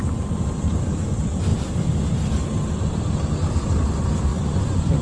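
Steady low rumble of road traffic heard from inside a car's cabin, with no single event standing out.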